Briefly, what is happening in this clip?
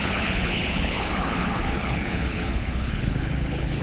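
Road traffic with motorcycles passing over a level crossing.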